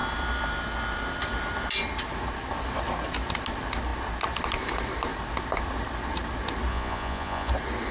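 Small clicks and ticks in a quiet room: one sharp click about one and a half seconds in, where a faint steady high whine stops, then a scatter of smaller ticks over the next few seconds.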